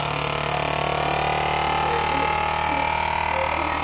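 FoodSaver GameSaver vacuum sealer's pump running, drawing the air out of a bag. It gives a steady hum with a whine that rises slightly in pitch.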